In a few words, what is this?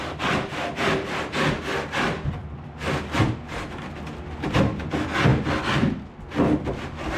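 handsaw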